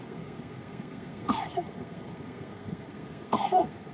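A woman coughing: one short cough about one and a half seconds in, then two more in quick succession near the end.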